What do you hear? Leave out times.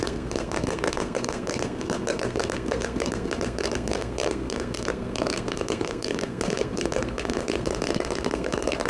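Close-up ASMR tapping and scratching right at the microphone.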